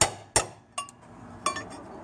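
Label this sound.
hammer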